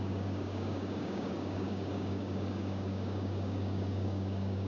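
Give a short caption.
Small aircraft's engine heard from inside the cabin: a steady low drone with a broad hiss.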